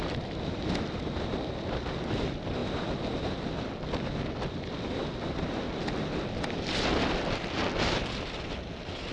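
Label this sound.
wind noise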